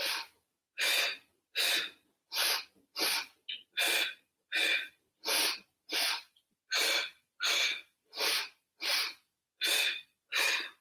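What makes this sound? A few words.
breathing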